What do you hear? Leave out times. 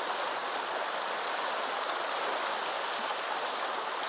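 Shallow stream running over a stony bed, a steady rush of water close by.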